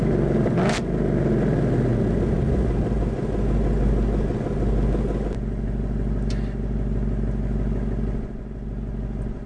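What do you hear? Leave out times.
2024 Ford Mustang Dark Horse 5.0-litre V8 heard at its quad exhaust tips.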